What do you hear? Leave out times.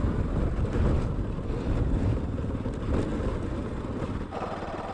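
Motorcycle engines running as the bikes ride along a rough dirt trail.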